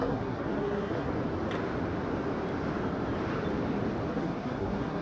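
Steady outdoor harbour noise of wind on the microphone and water, with one faint click about one and a half seconds in.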